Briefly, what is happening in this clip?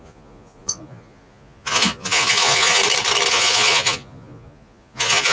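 Close handling noise from hand-sewing.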